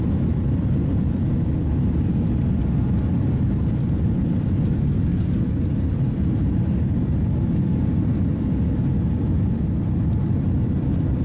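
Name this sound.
jet airliner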